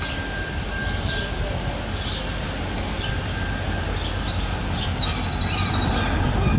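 Birds chirping, with a fast trill about four and a half seconds in, over the low rumble of an approaching EMD GM GT22 diesel locomotive that slowly grows louder.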